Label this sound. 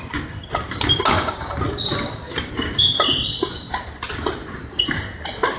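badminton racket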